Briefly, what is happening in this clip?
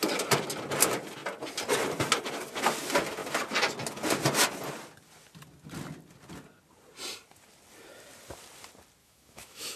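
Small sheet-metal camp wood stove and its stovepipe being handled and fitted together.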